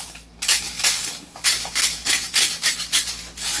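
Airsoft BBs being loaded into a gas blowback pistol magazine, with its follower spring pulled back: a run of irregular small plastic clicks and rattles, a few each second.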